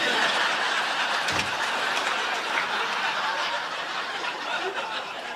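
Studio audience laughing in a long, full wave that starts at once and fades away near the end.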